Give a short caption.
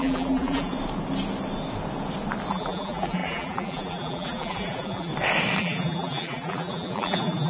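Insects chirping steadily in a fast, even pulse.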